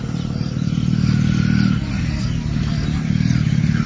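A motor vehicle engine running, a low drone that grows louder over the first couple of seconds and then holds steady.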